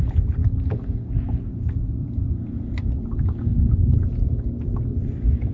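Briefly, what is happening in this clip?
Boat motor running with a steady low hum, with scattered faint ticks over it.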